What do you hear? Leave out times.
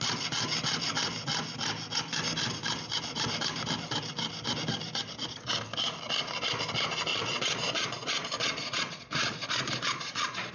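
Jeweler's saw cutting through thin metal sheet, piercing out the background of an engraved pendant design.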